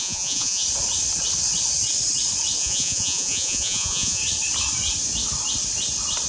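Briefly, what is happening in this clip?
Forest insect chorus.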